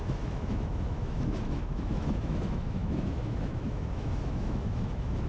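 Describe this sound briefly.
A car driving along, with a steady low rumble of wind buffeting the microphone over the road noise.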